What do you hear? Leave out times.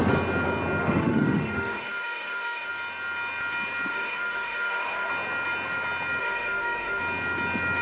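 Railroad crossing bell ringing steadily as the crossing activates, with a Union Pacific locomotive's air horn blowing two long blasts for the crossing.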